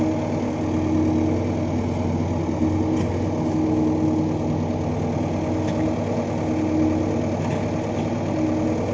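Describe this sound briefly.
Diesel engine of an Ajax Fiori self-loading concrete mixer running steadily, a low even hum that swells and eases slightly.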